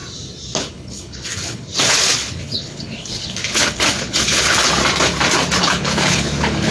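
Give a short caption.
Plastic sheeting rustling with small clicks as pots and cuttings are handled.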